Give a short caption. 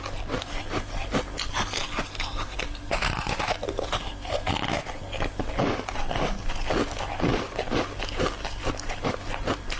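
Close-miked biting and chewing of foam ice, a steady run of crisp crunches, with a few harder bites standing out now and then.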